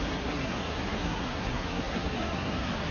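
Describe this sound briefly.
Water pouring over the low mill dam on Slippery Rock Creek: a steady, loud rush of whitewater.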